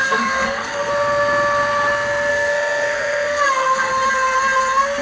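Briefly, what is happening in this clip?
Hobby CNC router's spindle motor running and cutting into plywood: a steady high whine whose pitch shifts slightly a few times as the cutting load changes.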